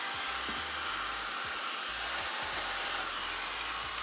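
Bosch Unlimited Series 6 cordless stick vacuum running steadily with its battery attached, a high, steady motor whine over the rush of air.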